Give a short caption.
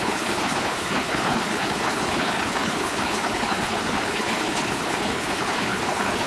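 Steady rain, an even hiss with a few faint drip ticks here and there.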